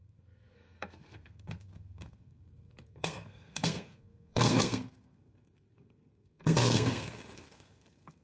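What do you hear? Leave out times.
Sparker firework going off.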